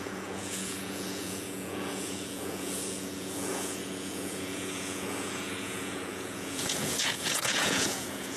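Snowboard edge scraping and carving through choppy snow as the rider passes close, loudest for about a second near the end. A steady low hum runs underneath.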